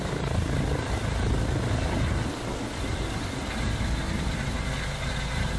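Emergency medical helicopter flying low and close, its rotor and turbine running with a loud, steady noise.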